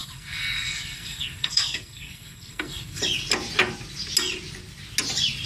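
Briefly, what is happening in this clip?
A 17 mm combination wrench working the nuts on a reaper's cutter-blade assembly tight, giving irregular sharp metal clicks and clinks. Birds call in the background.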